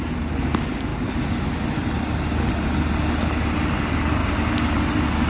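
Northern Ireland Railways Class 3000 diesel multiple unit drawing into the station: a steady low engine hum that grows gradually louder as the train approaches.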